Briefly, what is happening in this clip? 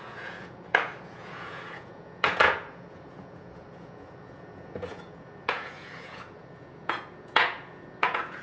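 A kitchen knife and hands working a log of dough on a wooden table top: about ten sharp, scattered taps and knocks, some with a brief metallic ring, as the dough's ends are trimmed and shaped.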